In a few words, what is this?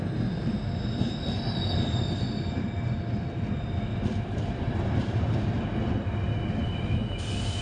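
train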